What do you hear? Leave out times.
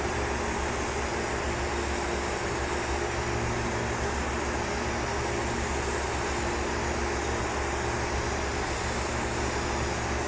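Steady, unbroken hiss with a constant low hum underneath, from compressed-air spray-painting equipment and hangar ventilation running while primer is sprayed onto aluminium.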